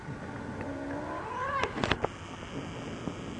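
A cat yowling during rough play-fighting with another cat: one drawn-out call that rises in pitch about halfway through, followed by a sharp click.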